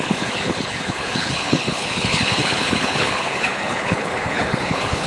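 A train running along the track, its wheels clattering irregularly over the rails under a steady rushing hiss.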